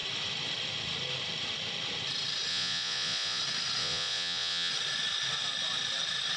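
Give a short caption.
Belt-driven wood lathe running while a hand-held turning tool cuts shavings from the spinning wooden blank. The cutting noise is continuous and shifts in tone several times as the cut changes.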